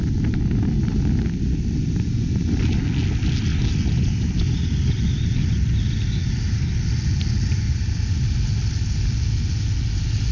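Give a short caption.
Steady rumbling noise from a camera drone in flight: propeller wash and wind buffeting its microphone, with no distinct engine note.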